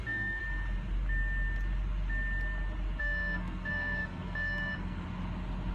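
Audi S7's twin-turbo V8 idling just after starting, under a run of in-car warning chimes: three longer beeps about a second apart, then three shorter, brighter beeps.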